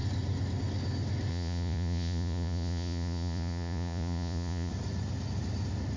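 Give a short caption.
Diesel-electric freight locomotive at the tail end of a coal train running with a steady low engine rumble as it rolls past and away, growing slightly quieter.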